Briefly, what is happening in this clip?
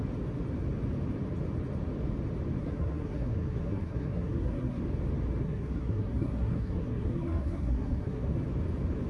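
Steady low rumble in the cabin of an Airbus A350-900 taxiing before take-off, its Rolls-Royce Trent XWB engines running at low thrust.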